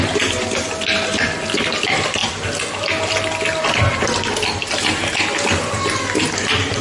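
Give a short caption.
A dog eating rice and chicken from a steel bowl: wet chewing and lapping, with many irregular short clicks against the bowl.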